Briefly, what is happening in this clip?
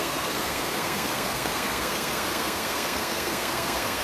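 Small mountain waterfall cascading over boulders into a pool: a steady, unbroken rush of falling and churning water.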